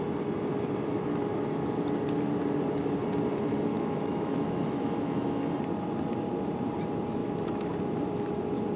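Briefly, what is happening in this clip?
Airbus A320 cabin noise on the descent to landing: a steady rush of engine and airflow noise heard from a seat over the wing, with two steady hums, one low and one higher, running through it.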